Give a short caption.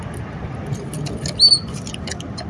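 Grackles and brown-headed cowbirds feeding at a wooden feeder: scattered faint clicks and taps of beaks picking and cracking sunflower seeds.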